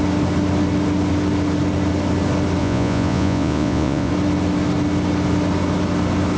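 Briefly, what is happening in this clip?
Loud, steady engine drone with a low hum that holds level throughout, without rising or falling.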